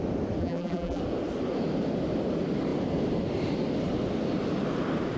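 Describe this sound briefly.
Ocean surf breaking and washing up the beach, with wind rushing over the microphone.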